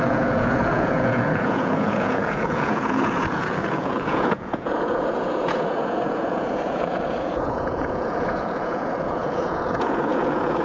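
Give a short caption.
Skateboard wheels rolling fast on concrete, a steady rolling rumble.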